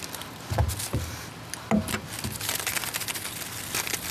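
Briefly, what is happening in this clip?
A crumpled paper towel crinkling and rubbing over a stiff, dried leather helmet liner, worked into the leather to soften it. It comes in about six spells of rustling with short pauses, and a few sharp clicks fall between them.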